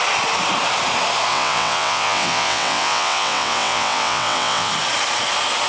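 Steady, loud hiss of steam from the steam locomotive, Engine 734.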